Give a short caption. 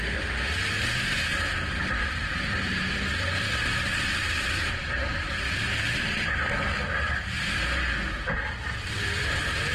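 Demolition derby car's engine running hard and revving up and down, heard from inside the gutted cabin.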